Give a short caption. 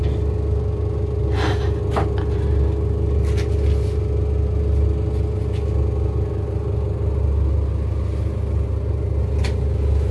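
Steady low mechanical hum with a faint constant tone, and a few soft, short clicks scattered through it.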